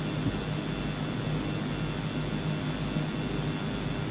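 Steady hiss with a constant low hum: the background noise of an old lecture recording, with no speech.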